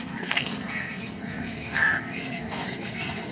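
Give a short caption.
Many birds calling and chattering in short chirps throughout.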